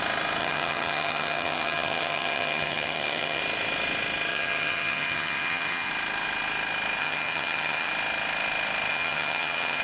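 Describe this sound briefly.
Engine of excavation machinery running steadily at a constant speed, with a steady high tone over it.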